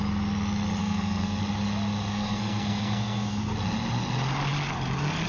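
Drag-racing pickup truck running hard down the strip: a loud engine drone with a high whistle rising in pitch over it. Both dip together about three and a half seconds in, then climb again.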